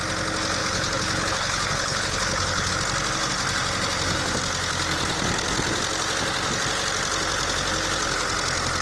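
Ursus 912 tractor's diesel engine running steadily, with a short cluster of knocks about five and a half seconds in.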